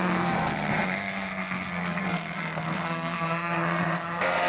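Historic saloon race cars' engines droning steadily as they lap the circuit, one even low engine note over a haze of noise. About four and a half seconds in, the sound suddenly gets louder and brighter.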